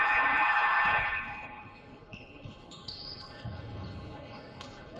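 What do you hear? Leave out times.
Sneakers squeaking and a basketball bouncing on a hardwood gym floor.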